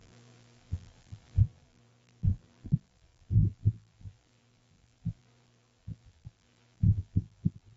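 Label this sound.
computer mouse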